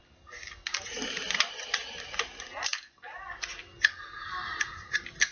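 Plastic child-resistant cap on a methadone take-home bottle being twisted and pushed by hand, giving a run of irregular sharp clicks and scrapes; the cap is stuck.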